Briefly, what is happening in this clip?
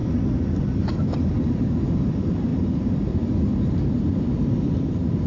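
Steady cabin noise of a jet airliner in flight, a deep even rumble of engines and airflow heard from a window seat.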